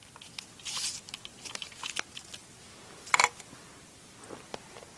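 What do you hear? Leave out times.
Small paper slips crinkling and plastic toy pieces clicking as they are handled by hand: scattered light clicks and rustles.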